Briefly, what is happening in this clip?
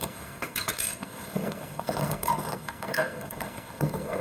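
Screwdriver backing out the long mounting screws of an old dimmer switch from its metal wall box: scattered faint metallic clicks and scrapes.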